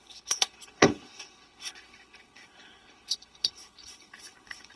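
Small plastic acrylic paint bottles and a paintbrush being handled on a workbench: a few sharp clicks, the loudest knock about a second in, then quieter scattered taps.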